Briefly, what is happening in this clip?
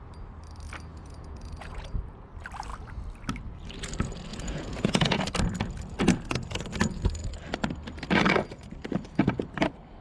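Close handling noise.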